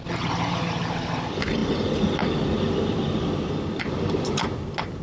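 A van's engine running, heard from inside the cab as a steady hum, with a few sharp clicks and knocks scattered through it.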